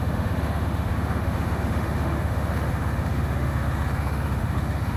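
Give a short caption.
The twin radial engines of a Beechcraft Model 18 running steadily at idle.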